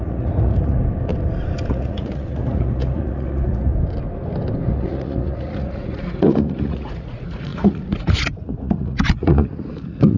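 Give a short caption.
Steady low rumble and wash of water around a kayak under a concrete bridge.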